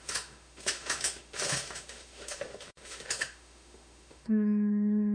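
A run of irregular light taps and clicks for about four seconds, then a woman humming one steady note for about a second.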